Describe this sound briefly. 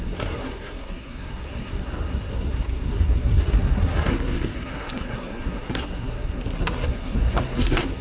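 Mountain bike riding rocky singletrack: wind buffeting the camera microphone and tyres rolling over dirt and rock, with the bike rattling and giving sharp knocks at irregular moments as it hits rocks.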